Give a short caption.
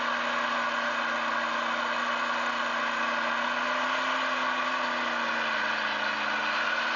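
Old Dodge pickup's engine held at high revs in a burnout, the rear tyres spinning on asphalt.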